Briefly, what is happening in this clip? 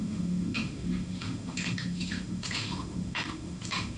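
Light, irregular taps and clicks as a small plastic jar is tipped and shaken to pour crushed Oreo crumbs into plastic popsicle molds.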